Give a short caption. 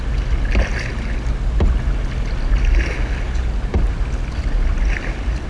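Kayak paddle strokes in calm lake water.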